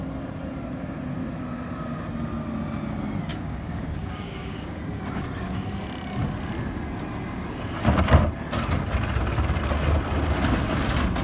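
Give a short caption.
Natural-gas Peterbilt garbage truck with a McNeilus automated side-loader: the engine revs while the hydraulic arm whines up and dumps a cart, with clanks of the cart against the hopper.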